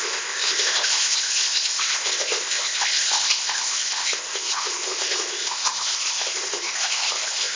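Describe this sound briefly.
Water tap running hard into a basin, turned on suddenly, with splashing as gloved hands work a banknote in the stream; the flow stays steady.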